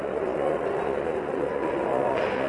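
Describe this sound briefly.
Steady crowd and game din of a hockey arena during play.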